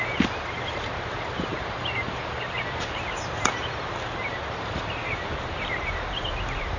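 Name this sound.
footsteps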